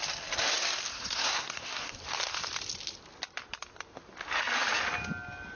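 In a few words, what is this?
shovel and gravel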